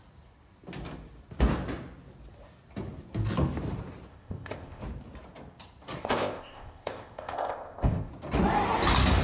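Knocks and thumps of the 1948 Dodge Power Wagon's steel cab door being swung open and shut as someone climbs into the cab. Near the end a loud continuous sound sets in as the truck is cold-started.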